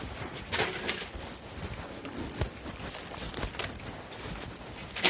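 Footsteps walking on a hard surface, an uneven series of low thumps, with two brief rustles about half a second in and again near the end.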